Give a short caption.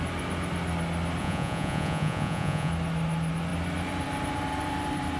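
Homemade tracked all-terrain vehicle driving, its engine running at steady revs with a low hum.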